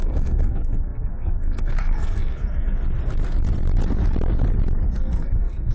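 Land Rover Range Rover driving off-road, heard from inside the cabin: a loud low rumble with frequent knocks and rattles as it jolts over rough ground.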